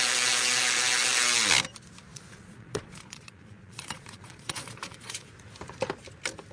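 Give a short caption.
Cordless ratchet driving in the alternator's mounting bolts.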